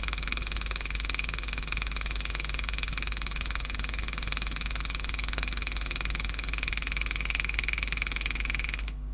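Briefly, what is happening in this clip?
Homemade motor-driven hand engraving machine hammering a 98-degree carbide graver into 304 stainless steel, a dense high buzz of fast strikes.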